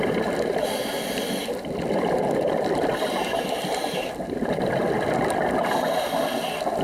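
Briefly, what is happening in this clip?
Scuba diver breathing through a regulator underwater.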